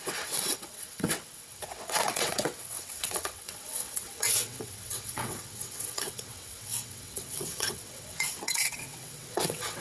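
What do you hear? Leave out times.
Metal pots and kitchen utensils clinking and knocking again and again.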